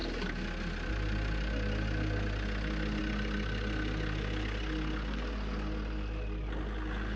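Land Rover Defender's engine running steadily, coming in suddenly at the start.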